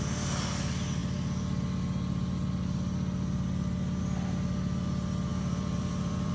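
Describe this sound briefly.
Steady, low hum of an idling engine, with fainter steady higher tones above it.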